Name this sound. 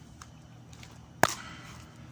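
click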